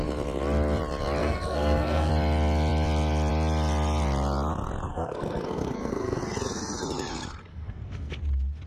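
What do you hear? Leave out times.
Powered ice auger's engine running as the spiral bit drills a hole through lake ice.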